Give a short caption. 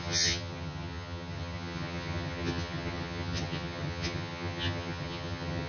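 Steady hum of an electric fan.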